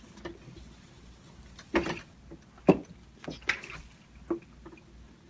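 Dry-erase marker drawn across a whiteboard: a few short squeaks and scratches, spread over several seconds, the loudest about three seconds in.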